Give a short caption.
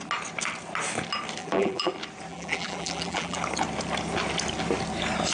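Metal spoons and chopsticks clinking and tapping against small ceramic bowls in irregular, sharp clicks, with the wet sounds of people eating and sipping between them.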